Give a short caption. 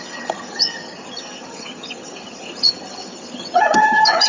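Small birds chirping in short, high notes, with a few sharp clicks.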